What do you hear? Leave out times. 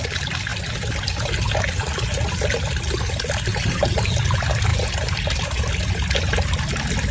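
Small garden fountain spout pouring a thin stream of water into a pond, a steady trickling splash.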